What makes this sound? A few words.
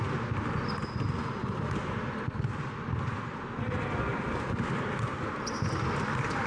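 basketball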